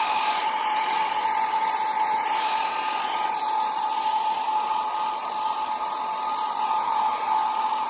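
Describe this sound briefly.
Handheld hair dryer running steadily as it blows on hair: a loud rush of air with a steady whine.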